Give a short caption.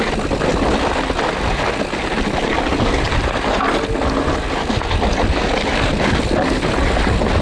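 Mountain bike rolling down a rocky trail: tyres crunching over loose stones and gravel, the frame and drivetrain rattling over the bumps, with a steady low rumble of wind on the microphone.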